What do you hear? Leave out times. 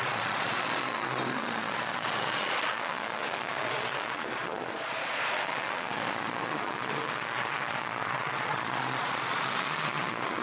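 Classic muscle cars' engines running at low speed.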